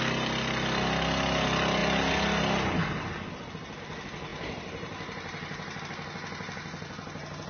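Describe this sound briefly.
Small engine-driven water pump on a water bowser skid running steadily at working speed while its spray boom sprays water.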